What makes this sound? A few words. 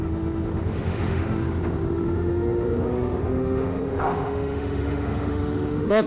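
motorcycle engine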